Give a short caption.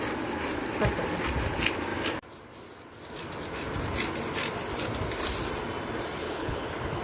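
Scissors snipping through folded newspaper.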